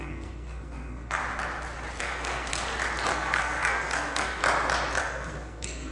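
A congregation applauding in a large, echoing church for about four seconds, starting about a second in as the last note of the prelude dies away.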